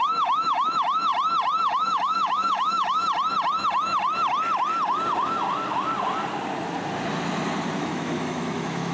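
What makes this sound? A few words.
siren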